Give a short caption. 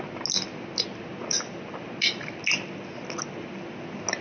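Close-miked mouth sounds of someone eating soft food.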